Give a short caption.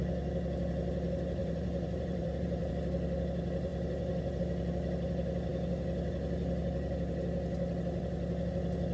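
Fishing boat's engine running steadily: a constant low drone with a steady hum, unchanging throughout.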